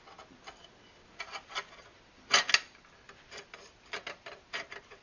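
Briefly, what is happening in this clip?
Small metal clicks and clacks of a Browning BAR rifle's bolt being turned and worked out of the receiver by hand.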